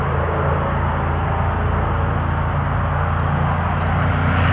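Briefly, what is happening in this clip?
Piston engine of a single-engine propeller warbird droning steadily on its takeoff roll, growing slightly louder as it approaches. A few faint bird chirps sound over it.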